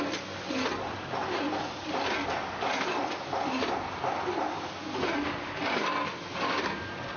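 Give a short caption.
Multihead weigher running: the clatter of corn puff snacks feeding through its stainless-steel pans and weigh hoppers, with hopper gates clacking in a quick regular rhythm over a steady machine hum.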